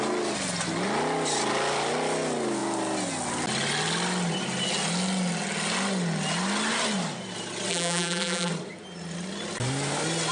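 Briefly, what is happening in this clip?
Off-road 4x4 racing prototypes' engines revving hard in repeated bursts, pitch climbing and dropping again and again as they crawl and power over rocks and up a steep slope.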